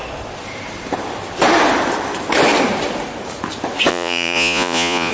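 Tennis racket strikes on the ball as a doubles point starts: the serve about one and a half seconds in, the return about a second later, and another shot a little over a second after that.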